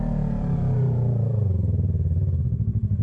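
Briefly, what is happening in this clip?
Yamaha MT-03 motorcycle engine idling close by with a pulsing beat, among other motorcycles.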